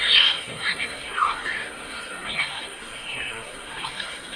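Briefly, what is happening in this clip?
A flock of African grey parrots calling.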